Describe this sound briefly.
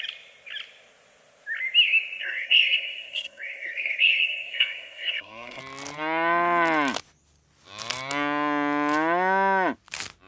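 A cow mooing.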